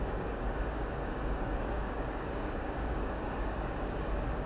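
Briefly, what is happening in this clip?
Steady road noise inside a car cruising on a sealed country road: a constant drone and tyre rumble at an even speed, with no change in pitch.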